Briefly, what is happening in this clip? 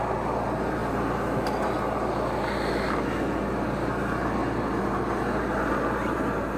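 13-horsepower engine-driven high-pressure sewer jetter running, with a loud, dense rush of high-pressure water under the engine's steady hum.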